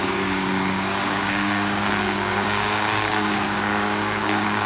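A steady low mechanical hum with several even tones, holding level throughout.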